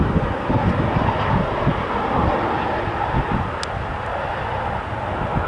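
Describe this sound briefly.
Twin turbofan engines of an Embraer E195 jetliner on final approach and landing flare, a steady rushing jet noise over a low rumble.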